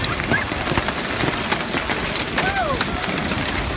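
Hail falling hard onto the pavement, parked cars and the umbrella overhead: a dense, steady clatter full of sharp ticks.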